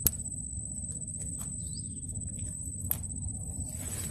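A steady, high insect trill over a low outdoor rumble, with two sharp clicks, the louder about a quarter second in and another about three seconds in.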